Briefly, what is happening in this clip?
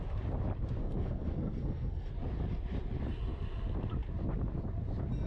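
Steady wind rush on the microphone of a cyclocross bike ridden at speed, with frequent clicks and rattles from the bike as it runs over rough ground.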